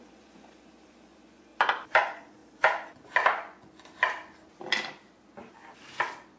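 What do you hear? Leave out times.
Kitchen knife chopping onion on a wooden cutting board.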